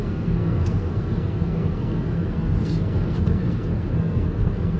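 A car driving along a road: a steady low rumble, with a couple of faint brief ticks.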